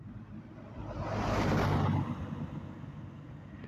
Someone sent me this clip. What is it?
Sound effects > Vehicles
car driving by
automobile, car, drive, driving, vehicle